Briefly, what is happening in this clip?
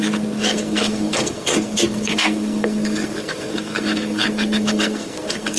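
Hand carving gouge paring wood, cutting the flutes of a carved shell.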